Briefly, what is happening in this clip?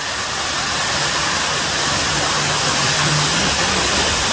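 Steady rush of falling water.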